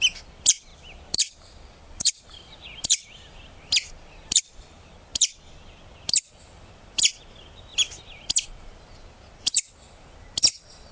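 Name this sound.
bird call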